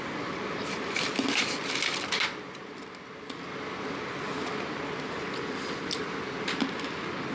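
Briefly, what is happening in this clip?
Hard dried edible clay being broken and bitten.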